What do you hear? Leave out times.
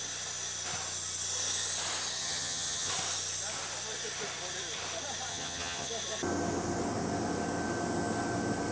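Steam locomotive standing with a steady hiss of escaping steam over a low hum, framed by louder rumbling inside a railway passenger coach.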